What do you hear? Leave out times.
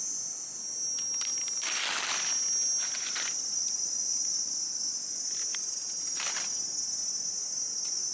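Insect chorus.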